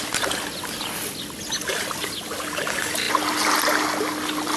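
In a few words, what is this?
water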